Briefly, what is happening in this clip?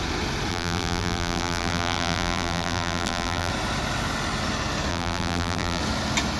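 Caterpillar tracked hydraulic excavator's diesel engine running steadily while it digs, with a couple of sharp knocks.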